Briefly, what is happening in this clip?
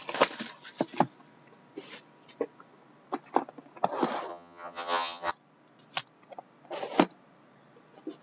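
Hands unwrapping and opening a sealed cardboard box of trading cards: the plastic wrap and cardboard rustle and crinkle in short, irregular bursts, with a few sharp clicks and taps.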